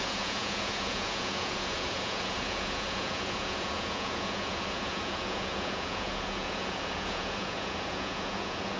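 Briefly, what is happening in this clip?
Railway station ambience with the steady hum of standing and moving trains.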